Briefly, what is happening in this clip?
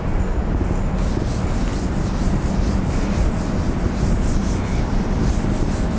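Blackboard duster rubbing back and forth across a chalkboard, wiping it clean in a long, continuous scrubbing.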